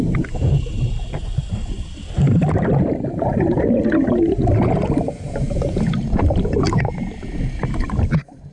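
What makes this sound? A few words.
diver's regulator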